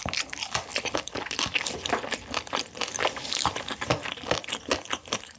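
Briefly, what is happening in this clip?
Close-miked biting and chewing of a sauce-glazed roasted chicken drumstick: a steady run of short, irregular mouth clicks and wet smacks.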